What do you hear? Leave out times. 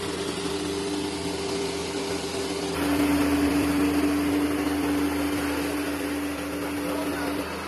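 Electric home-use combined rice mill running steadily as it hulls and polishes paddy, a continuous motor-and-rotor hum with a steady tone.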